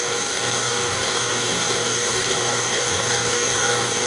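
Electric stand mixer running steadily, its flat beater churning flour into a yeast-roll dough in a stainless steel bowl: an even motor hum with a steady high whine.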